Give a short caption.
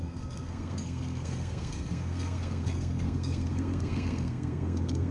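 A boat's outboard motor running with a steady low hum.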